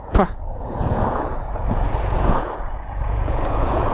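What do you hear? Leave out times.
Honda Hornet 2.0 motorcycle's single-cylinder engine running under way, mixed with steady wind and road noise and passing truck traffic.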